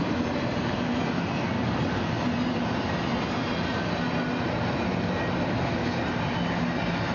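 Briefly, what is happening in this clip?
BNSF double-stack container train's well cars rolling past, a loud, steady noise of steel wheels running on the rails.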